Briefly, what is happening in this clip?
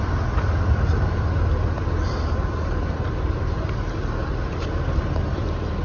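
Steady low rumble of road traffic and car engines.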